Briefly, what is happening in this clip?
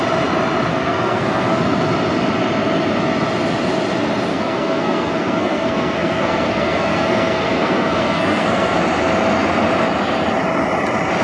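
Aircraft engines running steadily: a continuous rushing noise with a steady tone through it.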